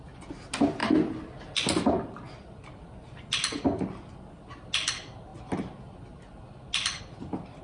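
A dog's paws knocking and shuffling on a plywood training box, with irregular short taps and scuffs about ten times, some close together in pairs.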